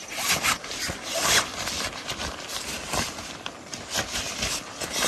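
Tent gear being handled: nylon fabric rustling and scraping, with zipper pulls, in irregular strokes.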